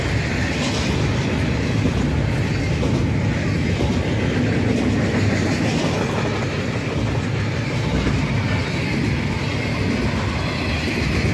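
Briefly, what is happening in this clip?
Double-stack container freight train rolling past fast: a steady, loud rumble of wagons with the wheels clicking over the rail joints.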